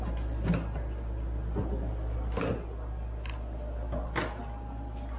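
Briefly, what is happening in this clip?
Cardboard box being cut open and unpacked: scissors snipping the packing tape and the flaps scraping and knocking as they are pulled open, a few sharp bumps standing out. A steady low hum runs underneath.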